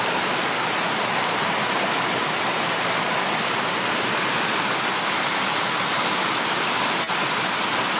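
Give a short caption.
Woodland stream cascading over rock ledges: a steady, full rush of falling water.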